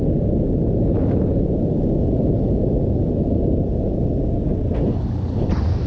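Airflow buffeting the camera microphone in flight, heard as a loud, dense low rumble with no engine note. A brighter rushing hiss joins about four and a half to five and a half seconds in as the wing banks steeply and the airspeed rises.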